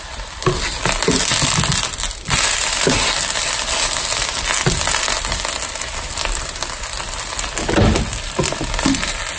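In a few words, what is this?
frying egg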